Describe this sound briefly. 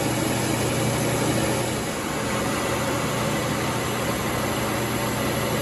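Logan 922 metal lathe running steadily with the spindle turning while its tool takes a roughing cut along a shaft: a constant motor and drive hum with a faint cutting hiss, shifting slightly in level a few times.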